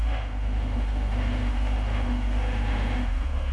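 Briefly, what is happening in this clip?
A vehicle engine idling with a deep, steady rumble.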